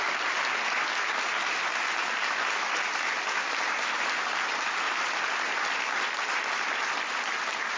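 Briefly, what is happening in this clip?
Steady, sustained applause from a large audience, with a few faint voices audible in it.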